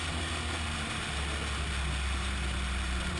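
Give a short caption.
Toyota Supra's 2JZ straight-six engine revving up and down over and over as the car drifts, with tyres squealing and skidding on the tarmac.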